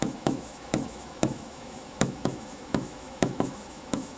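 Hand-writing on a classroom board: a quick run of light taps and short strokes, about three a second, as letters are written.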